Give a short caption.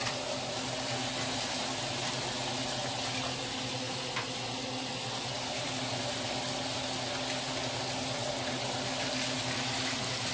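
Shrimp sizzling in a frying pan, a steady hiss over a low hum.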